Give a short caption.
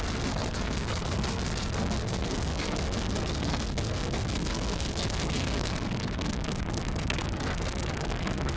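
Recorded Saturn V launch roar played over a theater sound system: a very loud, steady, deep rumble with no let-up.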